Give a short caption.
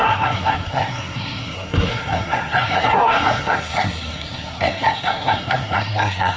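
Chickens clucking.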